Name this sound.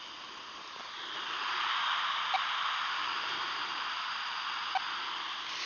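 telemetry receiver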